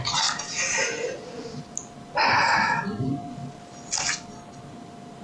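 Paper rustling as pages are handled and turned, loudest a little under two and a half seconds in, with a short click about a second and a half later.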